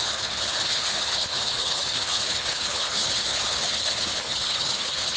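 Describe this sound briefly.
Fiat 480 three-cylinder diesel tractor running under load while its mounted reaper's cutter bar cuts standing fodder stalks. It makes a steady, loud, high-pitched mechanical din.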